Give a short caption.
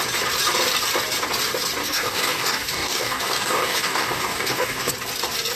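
Loose coins rattling through a coin-counting machine as it counts them: a steady clatter of many small metallic clinks.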